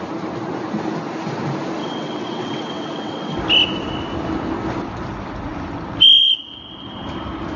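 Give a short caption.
A swimming instructor's whistle gives short, sharp blasts.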